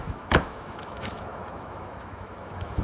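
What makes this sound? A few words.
slime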